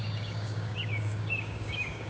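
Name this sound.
bird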